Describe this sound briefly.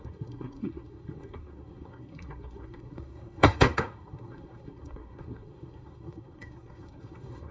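Ground-beef patties sizzling in hot oil in a frying pan.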